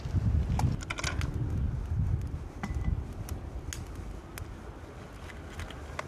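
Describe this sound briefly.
Small wood fire under a cast iron cooking pot, crackling with scattered sharp pops and a few louder snaps.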